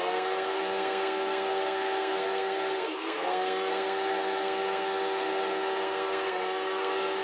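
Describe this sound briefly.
A steady machine drone with a motor-like pitch.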